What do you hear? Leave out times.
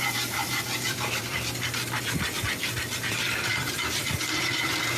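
A metal spatula scraping and stirring across a cast-iron skillet while flour-and-butter gravy sizzles in it.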